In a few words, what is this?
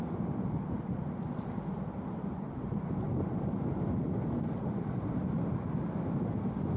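ship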